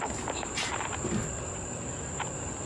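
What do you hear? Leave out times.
Crickets trilling in one steady high note.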